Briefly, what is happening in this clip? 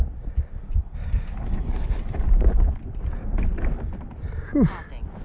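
Electric mountain bike ridden over rocky singletrack: a continuous low rumble of wind and tyres with a dense run of knocks and rattles from the bike jolting over loose rocks.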